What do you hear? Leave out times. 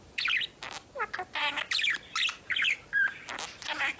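Budgerigar chattering.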